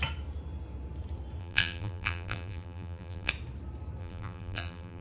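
Plastic spoon stirring wet, chopped-herb chimichurri in a glass bowl: a soft squelch of the mixture, with about six sharp clinks as the spoon knocks against the glass.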